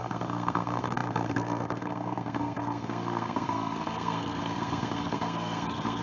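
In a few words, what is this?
moped engine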